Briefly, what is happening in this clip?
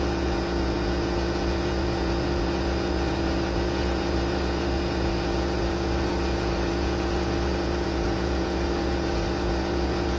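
Steady hum of several constant tones over a faint hiss, unchanging throughout.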